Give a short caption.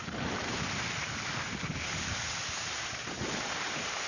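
Wind buffeting the microphone of a camera carried by a downhill skier, with the hiss and scrape of skis on packed snow; the rushing rises and falls unevenly.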